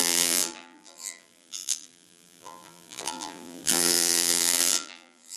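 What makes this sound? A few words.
air hammer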